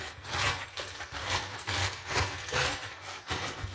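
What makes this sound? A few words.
bag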